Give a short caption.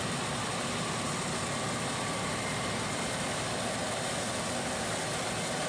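John Deere tractor's diesel engine running with a tractor-mounted cotton picker, a dense steady machine noise.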